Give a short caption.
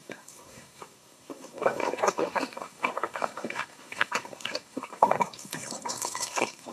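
A person eating close to the microphone.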